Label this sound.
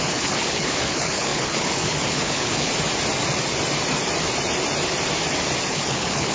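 river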